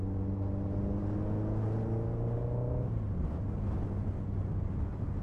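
Suzuki Hayabusa inline-four engine pulling under load on the move, its note rising steadily in pitch for about three seconds. The rising note then breaks off, leaving steady wind and road rush with a lower engine hum.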